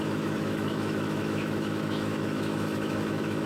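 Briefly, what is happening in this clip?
Aquarium pump humming steadily, with water trickling and small bubbling blips over it.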